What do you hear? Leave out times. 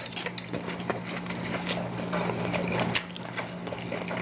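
Mealtime clatter: chopsticks clicking and tapping against ceramic bowls and plates, with chewing, over a low steady hum.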